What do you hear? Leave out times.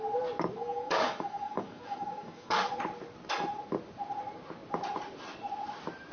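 Soldering iron and circuit board being handled on a wooden bench.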